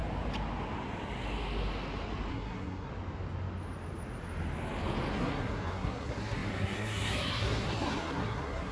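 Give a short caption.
Road traffic on a city street: cars and a small truck driving past close by over a low steady rumble.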